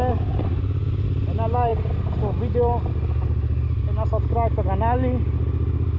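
Motorcycle engine running steadily at low revs as the bike rides slowly through a roundabout, a constant low drone with a man's voice over it.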